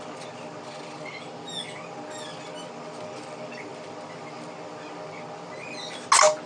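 Pencil drawing on paper: faint quick scratching and squeaking strokes over a steady low hum, with a sharp double knock about five and a half seconds in.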